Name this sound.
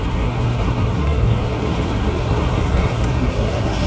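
reverse alarm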